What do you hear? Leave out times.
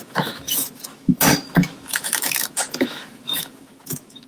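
A series of irregular light clicks and taps as the memory compartment door is pressed back into its opening in the back of a 27-inch iMac.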